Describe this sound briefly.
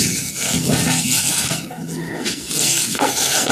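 Stiff plastic brush scrubbing a refrigerator door's rubber gasket: irregular scratchy back-and-forth strokes, with a low steady hum underneath for much of it.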